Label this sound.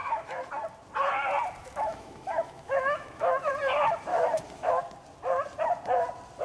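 beagle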